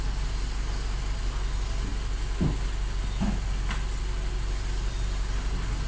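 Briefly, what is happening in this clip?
Honda Stream RN6's four-cylinder engine idling through a Mugen S Flow muffler: a steady, low exhaust rumble at constant pitch.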